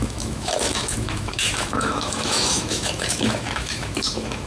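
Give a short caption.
A person eating goat paya (mutton trotter curry) with rice, close to the microphone: wet chewing and biting with many irregular sharp clicks and smacks.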